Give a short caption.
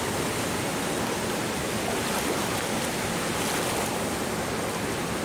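Swollen, muddy stream rushing over rapids: a steady, even rush of fast-flowing water.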